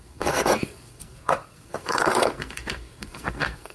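Knocking and clattering of small hard objects being handled and moved about, with a sharp click about one and a half seconds in and a denser clatter just after it.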